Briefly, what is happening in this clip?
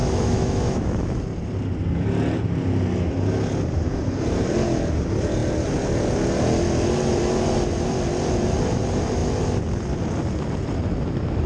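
Crate late model dirt race car's V8 engine running at racing speed, heard from inside the cockpit.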